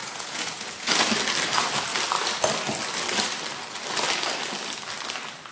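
Someone rummaging through parts: crinkling and rustling with many small clicks and knocks, from about a second in until near the end.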